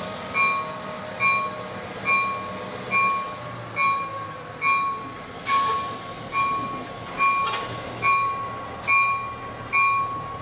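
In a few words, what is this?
locomotive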